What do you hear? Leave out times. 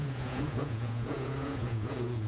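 Onboard sound of an open-cockpit racing sports car's engine, revving up and dropping back again and again as the car accelerates, brakes and changes gear through a slalom course.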